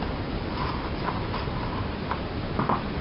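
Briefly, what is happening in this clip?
A roll of carbon-look adhesive vinyl film being unrolled and handled: soft rustling and scraping with a few small clicks.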